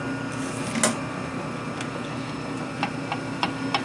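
Machine tool running with a steady hum while the cutter is fed deeper into the part, with scattered light clicks, a cluster of them in the last second and a half.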